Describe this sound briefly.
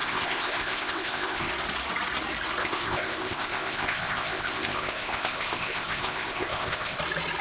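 Steady trickle of running water into a garden pond.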